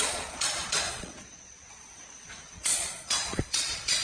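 Sharp knocks of a farrier's trimming tool striking a horse's hoof as the overgrown hoof wall is cut back: three quick strikes in the first second, a pause, then four more near the end.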